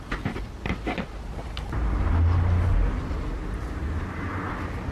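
A handful of light clicks and knocks as an angle grinder's aluminium gear housing is handled, then a steady low rumble with a hiss from about two seconds in.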